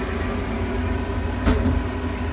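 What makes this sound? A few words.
machine hum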